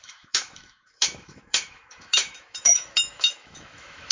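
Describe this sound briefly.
About a dozen sharp metal-on-metal clanks and knocks at irregular intervals from tools and parts being worked on a truck's wheel hub, a few of them ringing briefly.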